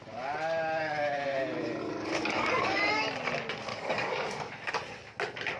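A small child's long, wavering cry that rises and falls in pitch, followed by a few sharp clacks of plastic toys knocking together near the end.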